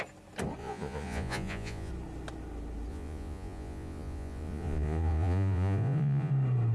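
A 2016 Chevrolet Niva's 1.7-litre four-cylinder petrol engine is started warm and catches within about a second, then idles steadily. About four and a half seconds in it is revved once, the pitch rising and falling back to idle over roughly two seconds.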